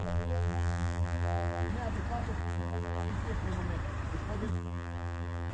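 Steady low rumble of road traffic and nearby vehicle engines, with faint voices talking in the background.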